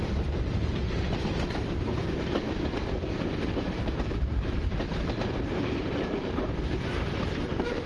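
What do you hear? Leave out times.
Freight cars of a long mixed freight train (tank cars, flatcars and autoracks) rolling past close by: a steady rumble with the clickety-clack of steel wheels on the rails.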